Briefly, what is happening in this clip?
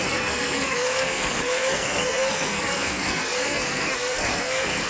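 Electric angle grinder with a disc grinding and shaping wood, running steadily, its motor pitch dipping and recovering again and again as the disc is pressed into the wood.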